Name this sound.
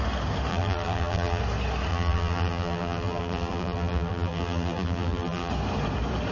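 car engine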